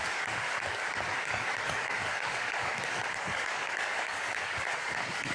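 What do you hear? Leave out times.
A large audience applauding steadily, a dense even patter with many louder single claps standing out from hands clapping close by.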